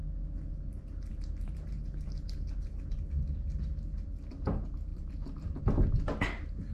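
A cat eating wet canned cat food from a plate: rapid small wet smacking and licking clicks, over a steady low hum. Two louder noises break in, about four and a half seconds in and again around five and a half to six and a half seconds in.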